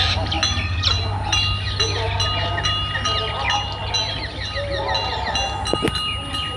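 Many small birds chirping and chattering over a low steady hum, with a few long steady high tones running through it. A single sharp knock about six seconds in.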